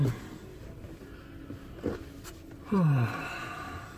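Steady cab noise of a delivery van on the move, a low hum with a faint constant tone, broken about three seconds in by a short vocal sound from the driver that falls in pitch.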